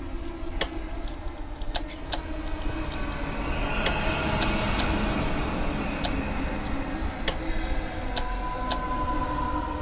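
Dark horror ambience: a continuous low rumble with about ten sharp clicks scattered through it, and a thin steady tone that comes in near the end.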